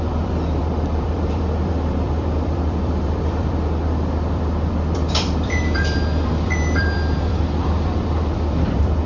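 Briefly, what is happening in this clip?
Inside a diesel railcar: a steady low engine hum and rumble.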